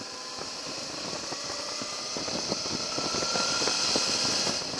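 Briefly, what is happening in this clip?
Motorcycle on the move.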